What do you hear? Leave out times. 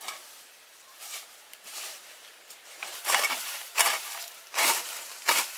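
Cooking over a wood fire on a metal grill: clicks and scrapes from turning foil-wrapped fish, with firewood crackling.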